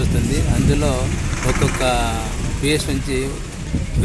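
A person talking over a steady low rumble of background noise.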